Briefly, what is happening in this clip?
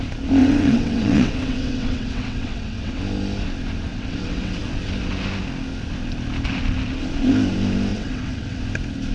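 Enduro dirt bike engine running under a rider on a rough gravel track, heard from a helmet camera, its pitch surging up and falling back several times as the throttle is opened and closed.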